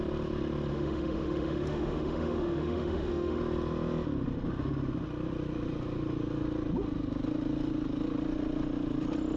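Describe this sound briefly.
Dirt bike engine accelerating.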